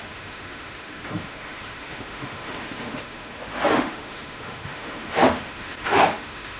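Steady sizzling of frying in a wide pan, broken by three short, louder swishing bursts about three and a half, five and six seconds in, as handfuls of chopped greens are pushed off a wooden board into the hot pan.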